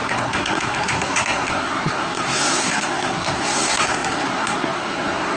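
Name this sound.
computer keyboard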